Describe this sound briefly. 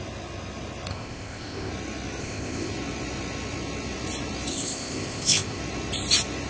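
Steady low background hum in a small room.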